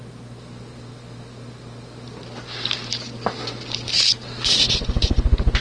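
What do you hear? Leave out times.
Vintage Hunter Original oil-bath ceiling fan running on high, with a steady low hum and a few sharp clicks.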